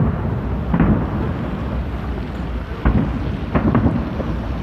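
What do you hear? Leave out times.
Fireworks exploding overhead: about ten booming bangs at uneven intervals, some in quick pairs, over a steady low rumble.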